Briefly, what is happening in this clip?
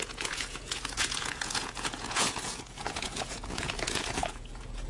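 Patterned gift-wrapping paper being torn and crumpled by hand as a board book is unwrapped.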